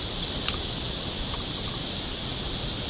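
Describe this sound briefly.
Outdoor background on a sunny lawn: a steady high insect buzz.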